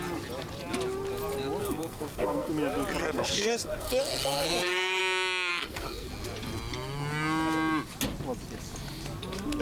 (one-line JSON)
{"title": "Artashat, Armenia - Cattle Market near Artashat, Armenia", "date": "2016-02-14 09:03:00", "description": "Leaving Artashat, the regional administrative capital, behind, we come to an improvised cattle market alongside the road. Sheep, cows, dogs and men standing in the grass and the mud, making deals. We strike up a conversation with one of the men and, as always happens in the Caucasus, he invites us to visit him if we are ever in his town.", "latitude": "39.94", "longitude": "44.56", "altitude": "819", "timezone": "Asia/Yerevan"}